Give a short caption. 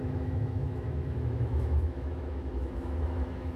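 Inside a light-rail train car while it runs along the track: a steady low rumble with a constant hum.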